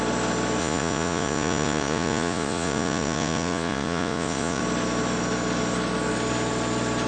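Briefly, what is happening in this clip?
TYM 2515 compact tractor's diesel engine running steadily while it works the backhoe attachment digging a trench.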